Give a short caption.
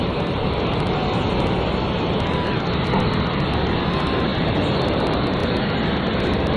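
Cabin cruiser's engine running hard, mixed with rushing and breaking surf water as the boat drives through the waves: a loud, steady noise that does not let up.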